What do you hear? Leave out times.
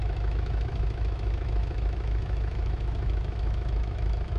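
1963 McCormick International B414's 2.5-litre four-cylinder diesel engine running steadily as the tractor pulls a mounted two-furrow plough.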